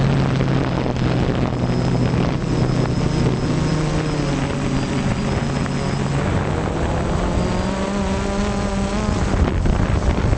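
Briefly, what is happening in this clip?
RC model aircraft's motor and propeller heard from its onboard camera, its pitch rising and falling with the throttle. Wind buffets the microphone, and a steady high whine runs underneath.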